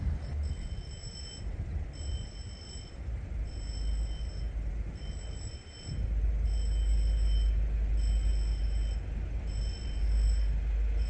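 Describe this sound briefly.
Level-crossing warning bell ringing in an even, repeating pattern while the barriers are down.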